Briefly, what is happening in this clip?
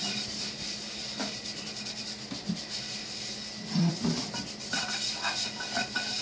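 A brush scrubbing a blackened metal pot in a stainless-steel sink: irregular scraping with knocks and clanks of the pot against the sink.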